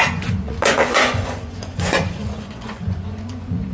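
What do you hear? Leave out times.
Rice paddle knocking and scraping in a metal cooking pot while cooked rice is scooped out, with several sharp dish clatters.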